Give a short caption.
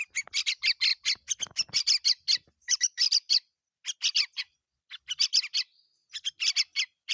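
Two hand-reared fledgling songbirds giving begging calls, gaping for food.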